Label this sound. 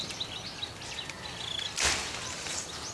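outdoor ambience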